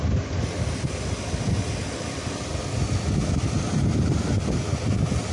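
Low, uneven rumble of moving air buffeting the microphone, with no clear pitch, dipping a little in the middle and picking up again.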